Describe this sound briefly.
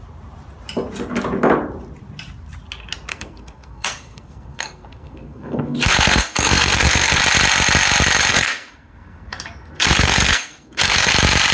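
Cordless impact wrench hammering out the flywheel bolts on a Hyundai Accent G4EC 1.5 L 16-valve engine.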